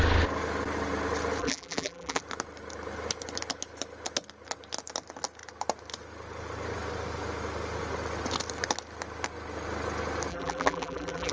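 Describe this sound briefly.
Car engine running steadily at low revs, with a few sharp cracks, as objects are crushed under a tyre.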